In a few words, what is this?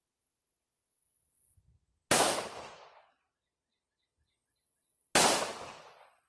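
gunshot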